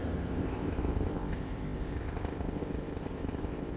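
Royal Enfield Himalayan's air-cooled 411 cc single-cylinder engine running steadily while the motorcycle is ridden at an even speed.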